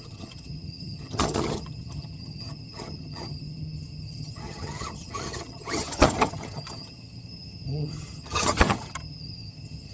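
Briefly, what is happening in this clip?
A metal-upgraded 1:10 RC crawler truck dropping down stone steps.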